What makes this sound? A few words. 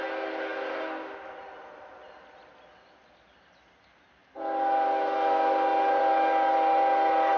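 train horn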